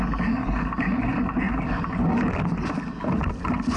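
Wind buffeting and the rattling rumble of a mountain bike riding fast over a leaf-covered dirt trail, picked up by a camera mounted on the bike. Near the end come a few sharp knocks, and then the noise drops off suddenly as the bike comes to an abrupt stop and goes down on its side.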